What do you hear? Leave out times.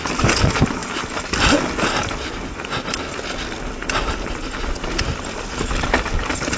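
Mountain bike riding down a dirt singletrack: a steady rumble of tyres rolling over dirt and leaf litter, broken by repeated knocks and rattles as the bike goes over bumps and roots.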